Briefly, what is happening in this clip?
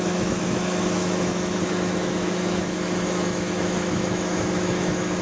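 ASAP Beaver SS ultralight aircraft's engine and propeller running steadily in flight, a continuous drone that holds one pitch throughout.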